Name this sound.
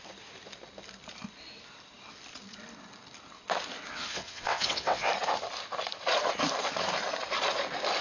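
cat toy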